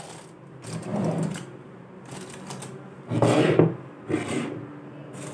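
Rustling and scraping from handling a foil-covered mould tray and small terracotta pots on a tabletop, in three short bursts, the loudest a little past halfway.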